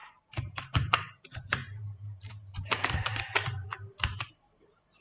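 Typing on a computer keyboard: a quick run of about a dozen keystrokes that stops about four and a half seconds in.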